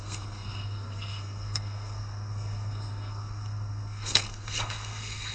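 Steady low wind rumble on the microphone, with a high, even insect trill that stops about three and a half seconds in. Near the end come a few sharp clicks and rustling as a spinning reel is handled and cranked.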